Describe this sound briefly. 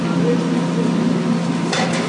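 Cremator's burner and blower running as a steady, even mechanical drone with a low hum.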